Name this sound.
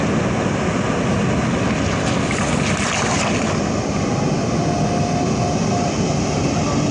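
cast net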